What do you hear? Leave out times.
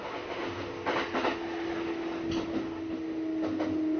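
Onboard running sound of a Kintetsu 1230 series electric train.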